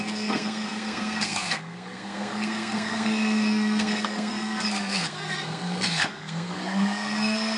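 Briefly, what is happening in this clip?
Breville Bluicer's centrifugal juicer motor running while beets and carrots are pushed down the chute and shredded.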